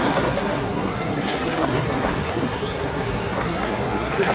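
River water rushing steadily, with a few faint ticks.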